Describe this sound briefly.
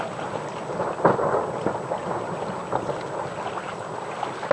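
Distant fireworks shells bursting over a harbour: about a dozen sharp bangs at irregular intervals, some in quick pairs, with a thunder-like echo.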